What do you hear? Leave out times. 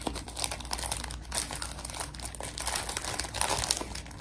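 Crinkly plastic wrapper of a pack of Lemona vitamin powder sticks being handled and torn open by hand: an irregular run of crackling.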